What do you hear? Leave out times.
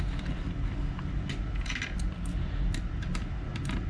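Scattered small clicks and taps of plastic and metal parts being handled as the stock CPU cooler hold-down brackets are taken off a mini-ITX motherboard.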